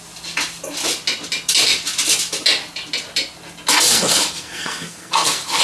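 A thin bar being slid through small screw-in hooks: a string of light clicks and scrapes, with a louder scraping rattle about four seconds in.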